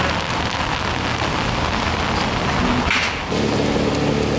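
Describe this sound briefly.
Steady rain hiss, the sound changing abruptly several times between shots.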